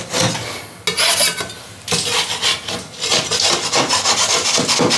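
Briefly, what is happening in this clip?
Metal scraper scraping loose filler and paint off a plasterboard ceiling, in many short, irregular strokes. The filler has come loose where the paper joint tape has lifted off the board.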